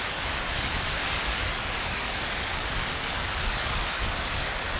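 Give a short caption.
Steady rushing noise with wind buffeting the microphone.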